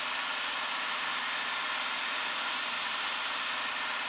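Single-engine light plane's engine and propeller running steadily in cruise, heard from inside the cabin.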